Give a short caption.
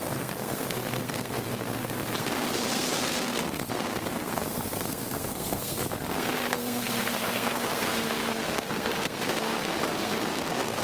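3DR Solo quadcopter's four motors and propellers running steadily in flight, with a faint hum that comes and goes, under heavy wind rush on the onboard camera's microphone.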